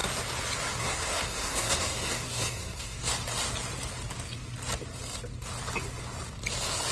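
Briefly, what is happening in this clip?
Paper or plastic packaging being handled: on-and-off crinkling and rustling with a few sharp clicks, over a steady low hum.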